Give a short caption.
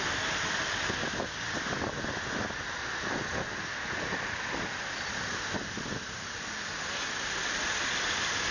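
Steady city traffic noise heard from a moving tour bus: the running of the surrounding cars, taxis and buses on a busy boulevard.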